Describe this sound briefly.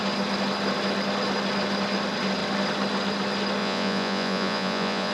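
Metal lathe running with a steady hum, turning a cast aluminium-bronze (CuAl5) spinning top held between the chuck and a tailstock live centre.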